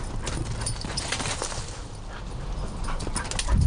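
A dog panting and whimpering, with scattered sharp clicks and a louder low rumble near the end.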